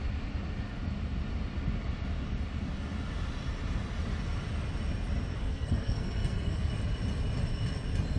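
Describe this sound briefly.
Passenger train coaches rolling past, their wheels running on the rails with a steady low rumble.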